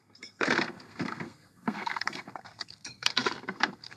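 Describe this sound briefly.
Irregular clinks, knocks and clatter as fishing gear is handled in a small outrigger boat, the homemade lead octopus lure and its hooks among it.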